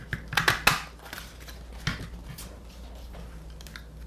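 A handheld Toke e Crie bird-shape craft punch pressed through paper: a cluster of sharp clicks and a short crunch about a second in, then another click about two seconds in.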